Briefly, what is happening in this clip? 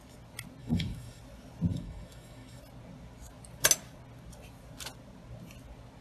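Small handling sounds of ribbon, needle and thread during hand-sewing: a few faint clicks and two soft bumps.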